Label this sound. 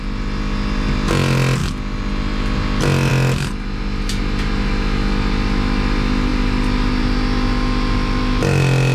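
air chisel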